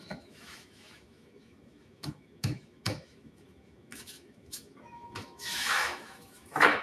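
Tarot cards being laid out on a table: a few light, sharp taps as cards are set down, then a longer soft rubbing swish of cards or hand sliding across the tabletop near the end.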